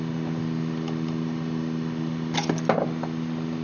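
Sharp metal clinks of hand tools on a car AC compressor's magnetic clutch as it is taken off, a few of them about two and a half to three seconds in, over a steady machine hum.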